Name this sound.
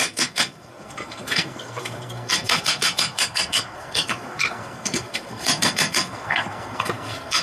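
hammer on anvil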